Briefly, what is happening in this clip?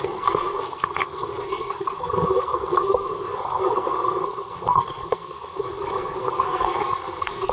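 Muffled underwater sound: a steady droning hum with scattered clicks and knocks.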